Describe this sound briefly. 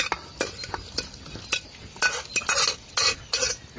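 Metal ladle scraping and clinking against metal vessels as cooked chicken pieces are scooped and dropped into a wet masala gravy.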